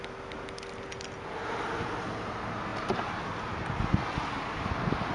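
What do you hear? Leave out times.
Keys, knocks and handling noise.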